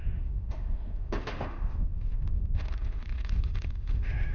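Wind buffeting the microphone with a heavy, steady rumble, broken by a few knocks and rustles. A farm animal bleats right at the start and again near the end.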